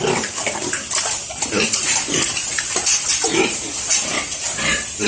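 Sow grunting in short, low grunts, repeated every second or so, with scattered sharp clicks between them.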